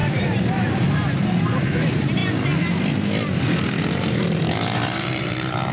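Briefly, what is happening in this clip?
Several small underbone motorcycle engines revving and running, with crowd voices throughout.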